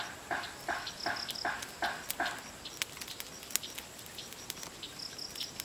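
An animal calling in a fast, even series of about seven short notes, between two and three a second, that stops about two and a half seconds in. After it, faint scattered crackles and clicks from a small wood fire.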